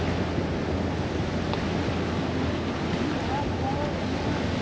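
Ocean surf washing in steadily, with wind on the microphone adding a low rumble.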